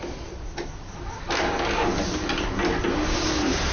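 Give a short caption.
VHS cassette going into an Audiovox VBP-1000 portable VCR: a run of mechanical clicks and clunks with short motor whirs as the deck loads and threads the tape.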